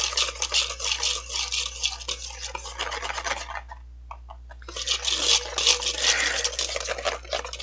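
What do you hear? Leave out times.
Wire balloon whisk beating dalgona coffee mixture in a stainless steel bowl, the wires scraping and clattering against the metal.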